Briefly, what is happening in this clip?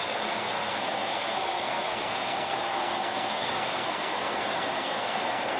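Rebuilt Cummins heavy-duty diesel engine idling steadily on its first extended run after an overhaul.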